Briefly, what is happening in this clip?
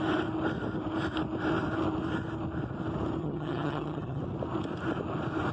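Wind rushing over the microphone on a moving bicycle, with a steady low hum underneath.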